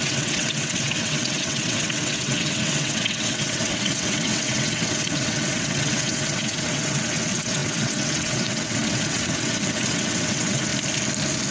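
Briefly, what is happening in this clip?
Pork pieces sizzling steadily in hot oil in a frying pan.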